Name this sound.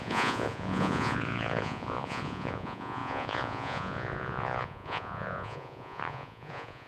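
dirt bike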